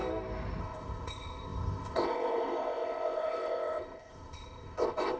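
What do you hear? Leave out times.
CSX freight train's diesel locomotives approaching and passing a road crossing. The multi-chime locomotive air horn sounds a long blast, a short one and another long one for the crossing, over the steady dinging of the crossing bell.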